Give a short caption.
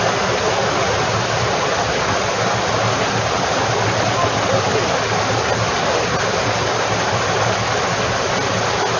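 Water of the Fountain of the Four Rivers cascading from the travertine rock into its stone basin.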